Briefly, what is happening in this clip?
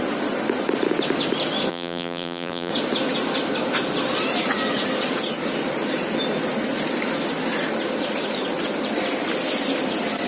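Outdoor rural ambience dominated by a steady, high insect buzz.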